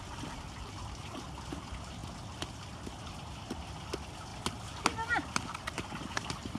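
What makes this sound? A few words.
pig hooves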